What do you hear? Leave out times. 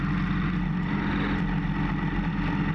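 Engine of a small snowplow vehicle running steadily as it pushes snow with its front plow blade.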